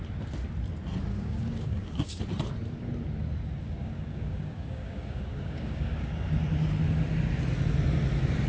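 City street traffic: a motor vehicle's engine running close by, with a steady hum that grows louder from about six and a half seconds in. A few sharp clicks come about two seconds in.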